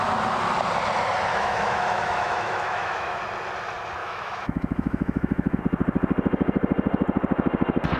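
Highway traffic noise swelling and fading as a vehicle passes. About halfway through it gives way abruptly to the fast, even thudding of a tandem-rotor CH-47 Chinook helicopter's blades as it flies over.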